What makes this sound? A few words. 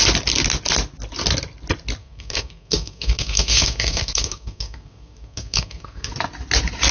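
plastic packaging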